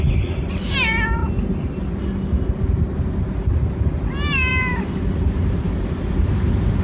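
Cat meowing twice, two short calls about three and a half seconds apart, each dropping in pitch at the end.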